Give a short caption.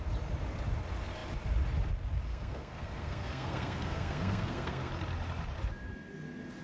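Street traffic.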